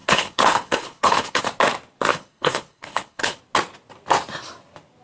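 A deck of tarot cards being shuffled by hand: a quick run of short papery slaps, about four a second, thinning out after about four and a half seconds.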